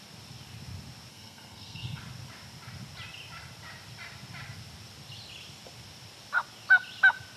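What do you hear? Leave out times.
Turkey yelping.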